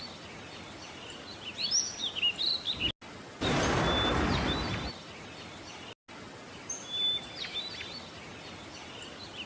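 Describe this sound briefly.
Birdsong ambience.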